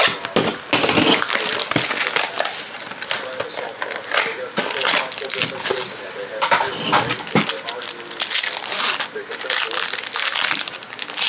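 Clear plastic wrapper of a trading-card pack crinkling and crackling as it is handled and torn open by hand, in many irregular sharp crackles.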